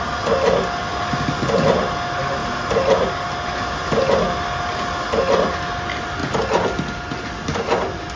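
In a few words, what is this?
labeling machine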